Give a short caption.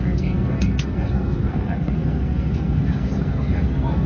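Cabin noise of a Boeing 737-700 taxiing, its CFM56-7B engines near idle: a steady drone.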